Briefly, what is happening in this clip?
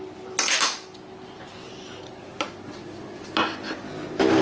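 Scattered sharp taps and clinks of a steel ruler and pine boards being handled and set down on a wooden workbench.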